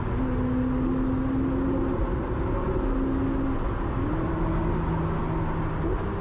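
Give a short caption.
Ferrari 488's twin-turbo V8, fitted with an aftermarket sports exhaust, running steadily while driving, with road noise underneath.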